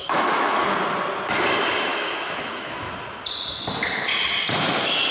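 Badminton rackets hitting a shuttlecock in a rally: four sharp smacks about a second or two apart, each ringing out in the hall's echo. Shoes squeak on the court floor between the shots.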